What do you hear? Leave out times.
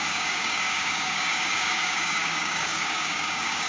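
Belt-driven sawmill bandsaw running steadily while a plank of jati Belanda is fed through and ripped into rafter stock, with a few light knocks scattered through.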